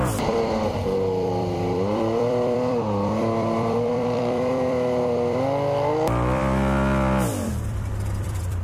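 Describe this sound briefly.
Polaris RZR Turbo side-by-side's engine heard from the cockpit, its revs rising and falling with the throttle over the dunes.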